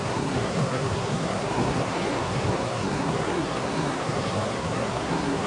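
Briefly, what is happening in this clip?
Mountain stream rushing over rocks, heard from the road above as a steady wash of water noise. A brief low bump.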